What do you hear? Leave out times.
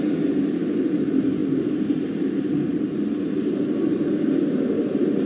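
Steady low rumble of ice-rink background noise, with faint distant voices now and then.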